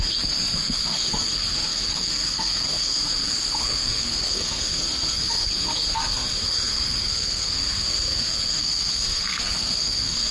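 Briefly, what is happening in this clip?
Insects shrilling steadily in a high drone.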